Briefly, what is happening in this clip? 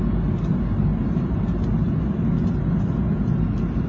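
Steady low drone inside an airliner's passenger cabin in flight: engine and airflow noise, even and unbroken.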